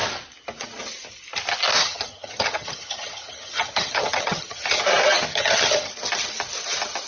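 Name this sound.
plastic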